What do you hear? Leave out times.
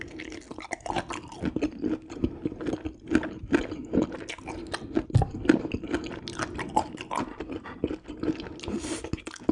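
Close chewing and crunching of raw gizzard shad, bones and all, with crisp crackles as the small bones break.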